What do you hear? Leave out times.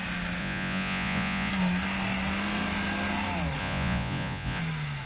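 Small Suzuki SJ-type 4x4's engine held at high revs under load as it climbs a steep muddy slope.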